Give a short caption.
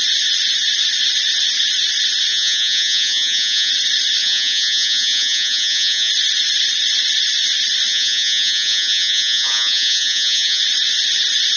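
A steady, unchanging high-pitched hiss with a whine in it.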